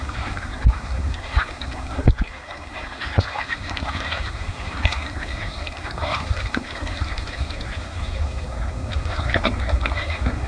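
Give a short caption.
Two ducks bathing in a plastic tub of water, splashing and sloshing irregularly with small drips and flicks of water.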